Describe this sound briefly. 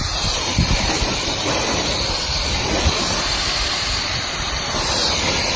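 Steady hiss of water spraying onto a car's painted door panels and splashing off.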